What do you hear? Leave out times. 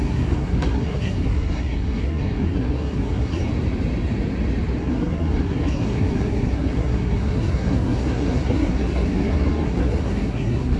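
Covered hopper cars of a freight train rolling past close by: a steady heavy rumble of steel wheels on rail.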